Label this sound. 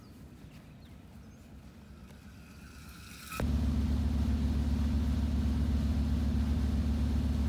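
boat engine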